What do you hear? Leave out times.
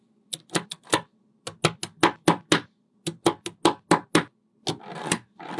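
Small magnetic balls clicking and snapping together by hand, in quick clusters of sharp clicks as strips and walls of them are laid and joined.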